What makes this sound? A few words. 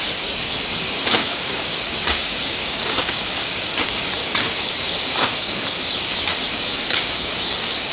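knocks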